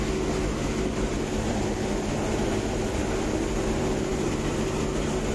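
Ideal combine harvester running steadily while harvesting oats, heard from inside the cab: a loud, even drone of engine and threshing machinery with a steady low hum.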